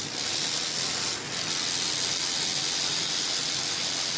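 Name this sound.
power tool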